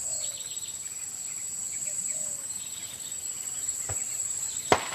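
Steady high drone of insects with a few faint bird calls, broken by a dull bang about four seconds in and a much louder sharp bang near the end: the noise of farmers scaring wild elephants off the plantations.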